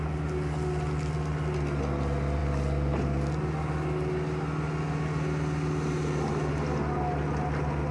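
Bobcat S450 skid steer loader's diesel engine running steadily under working load while the machine drives forward, spreading soil from its bucket.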